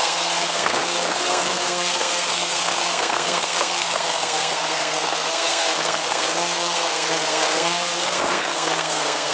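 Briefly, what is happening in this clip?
Quadcopter drone's electric motors and propellers whining close to the microphone, a steady buzzing tone whose pitch wavers slightly as the drone holds position, over a steady hiss.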